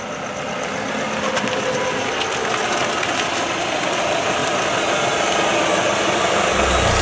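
A car driving slowly towards the listener, its engine and tyres growing steadily louder as it nears. Near the end a deep low drone comes in under it.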